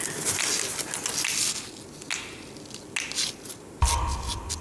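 Small tool scratching, clicking and tapping on a sheet of paper on a desk, as something is picked apart and sorted on it. About four seconds in, a single sudden low thump with a faint hum after it.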